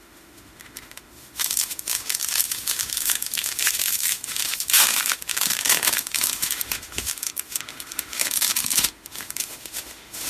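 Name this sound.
card pack wrapper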